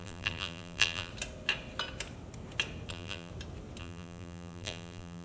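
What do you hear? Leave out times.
Socket ratchet loosening the nut on a rear-shock lower mounting bolt.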